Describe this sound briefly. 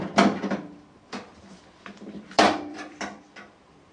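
Irregular metallic clanks, clicks and knocks of a sheet-steel wheel-arch repair panel being handled, slotted into place and clamped with locking pliers.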